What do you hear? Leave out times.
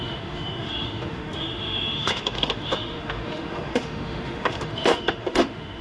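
Clicks and knocks of plastic printer parts, the Epson L3210's scanner unit and housing, being handled and separated by hand.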